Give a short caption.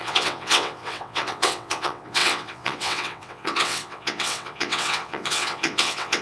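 Hand ratchet clicking in quick back-and-forth strokes as a nut is tightened down.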